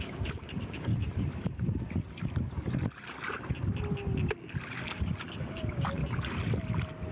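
Wind buffeting the microphone in uneven gusts, with splashing of feet wading through shallow muddy paddy water and a few sharp clicks.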